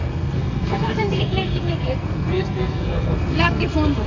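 Steady low rumble of a busy street's traffic, scooters and motorbikes passing, with faint voices of people nearby.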